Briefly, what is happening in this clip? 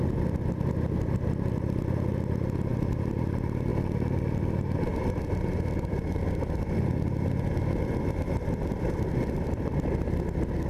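2015 Indian Chief Vintage's Thunder Stroke 111 V-twin running at a steady cruise, with wind and road noise over it.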